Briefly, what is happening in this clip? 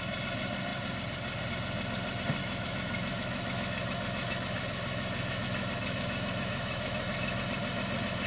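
SAME Laser 110 tractor's diesel engine running steadily.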